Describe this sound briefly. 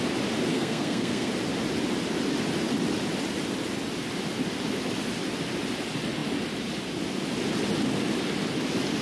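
Steady wash of sea surf breaking on a beach, an even rushing noise with no distinct wave crashes.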